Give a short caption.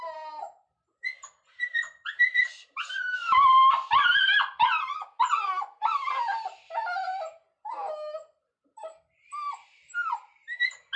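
Small dog crying out over and over while being bathed, upset at the washing.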